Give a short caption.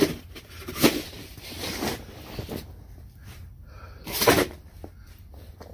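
Snow shovel with a red plastic blade scraping and digging into deep, heavy snow in irregular strokes, about nine in all.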